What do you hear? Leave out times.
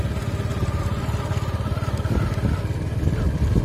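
Motorcycle engine running steadily as the bike is ridden along a dirt track, its note wavering a little with the throttle.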